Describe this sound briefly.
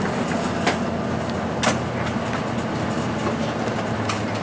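Inside a 2002 Blue Bird CS transit bus on the move: its Cummins ISC diesel engine runs with a steady low drone under road noise. A few sharp clicks or rattles from the cabin cut through.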